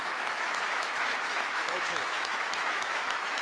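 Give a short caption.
Audience applauding.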